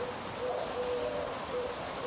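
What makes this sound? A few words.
animal calls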